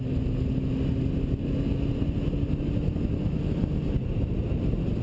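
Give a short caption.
Yamaha motorcycle engine running at a steady cruising speed, with wind and road noise on the microphone.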